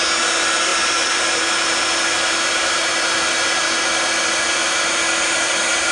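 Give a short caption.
Embossing heat tool blowing hot air steadily with a low hum, melting white embossing powder on cardstock as it is heated from the back of the card.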